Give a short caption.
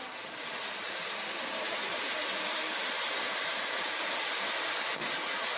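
Spinning ground-firework wheel burning with a steady hiss of sparks.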